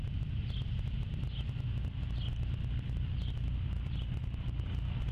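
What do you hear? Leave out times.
Boeing B-17 Flying Fortress's Wright R-1820 Cyclone radial engines running on the ground: a loud, steady, deep rumble.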